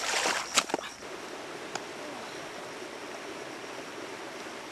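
Splashing water for about a second, with a sharp knock in it, then a steady rush of water.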